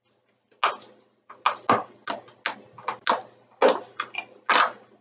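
Felt-tip markers being handled, making a quick irregular run of about fifteen sharp plastic clicks and taps that starts about half a second in.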